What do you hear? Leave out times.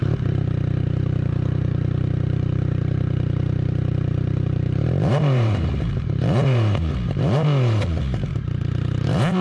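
Yamaha Tracer 900 GT's inline three-cylinder engine through a Roadsitalia Projsix titanium full exhaust with non-catalysed headers and the dB killer fitted.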